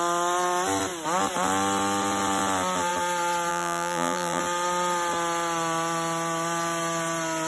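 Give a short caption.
A 58cc two-stroke petrol chainsaw running at full throttle, cutting through a log.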